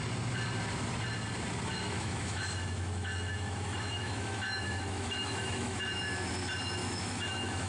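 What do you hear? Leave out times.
Metrolink MPI MP36PH-3C diesel locomotive pulling a commuter train out of the station, its diesel engine running steadily under power.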